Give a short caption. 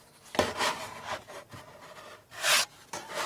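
Dough scrapers scraping and knocking on a floured wooden cutting board while bread dough is cut, turned and shaped by hand: irregular rubbing scrapes broken by short sharp taps.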